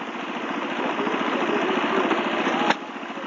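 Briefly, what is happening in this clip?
Small vintage stationary engines running.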